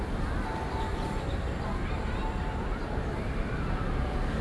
In the Park, Distant sound of school, Zoom H4n+ Soundman OKM II
New Taipei City, Taiwan, 28 June 2012, ~16:00